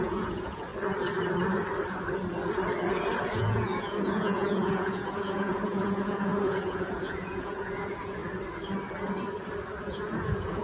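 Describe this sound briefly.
Bees buzzing around flowering basil: a steady hum that swells and eases a little, with scattered faint high ticks over it.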